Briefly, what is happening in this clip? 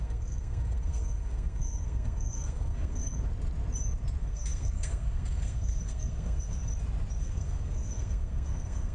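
Intermodal freight train's well cars rolling past at close range: a steady low rumble of wheels on rail, with thin high-pitched squeals coming and going.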